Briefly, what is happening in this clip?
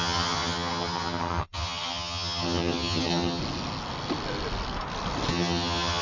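BMX bikes riding skatepark ramps: tyres rolling on asphalt under a steady outdoor noise rumble.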